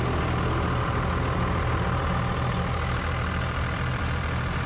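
5.9-litre 24-valve Cummins inline-six turbo-diesel idling steadily, heard close up under the open hood.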